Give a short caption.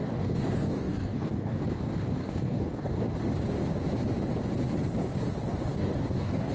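Steady rush of wind buffeting the microphone over the running noise of a moving passenger train, heard from an open coach door.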